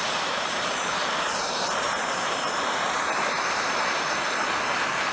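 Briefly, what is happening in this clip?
Hand-held gas blowtorch flame blowing steadily as it heats small steel bolts, washers and a steel handle hoop to darken them.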